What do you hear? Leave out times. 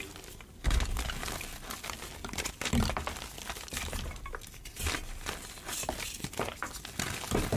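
Bare hands crushing and crumbling chunks of gym chalk into powder: dry, gritty crunching with a constant run of irregular crackles and a few louder snaps as bigger pieces break.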